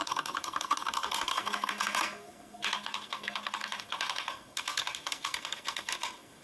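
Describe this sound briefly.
Typing on a Keychron K2 75% mechanical keyboard with Gateron Red linear switches and ABS keycaps, held up in the hand rather than resting on a desk.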